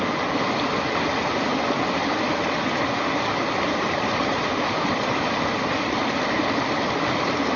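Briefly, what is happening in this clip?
Small waterfall splashing down over rocks into a pool: a steady, unbroken rush of water.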